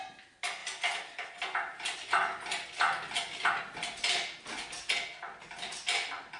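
Shop engine hoist lifting an engine out of a car: a run of sharp metallic clinks and clanks, about two to three a second, from the hoist and its chain as the load is raised.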